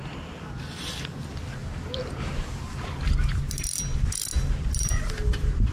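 Lew's spinning reel being worked against a hooked bass, its mechanism giving short clicking ticks, mostly in the second half, over a low steady rumble.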